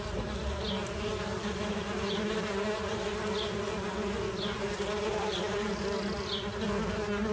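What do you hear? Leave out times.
Male horned mason bees (Osmia cornuta) buzzing in flight, a steady low hum, as they hover about the nest wall waiting for females to emerge.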